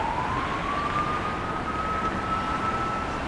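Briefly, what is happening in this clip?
Emergency vehicle siren wailing slowly.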